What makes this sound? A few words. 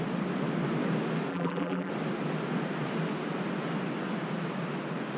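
surf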